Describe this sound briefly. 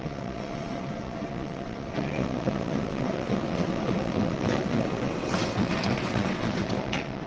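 Lexmark X658de laser multifunction printer running a print job, feeding a page through without jamming.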